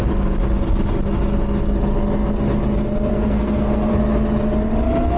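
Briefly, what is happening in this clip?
Engines of a 2400-horsepower 2009 Donzi 38 ZRC race boat running hard at speed, a steady loud engine note with wind and water rush.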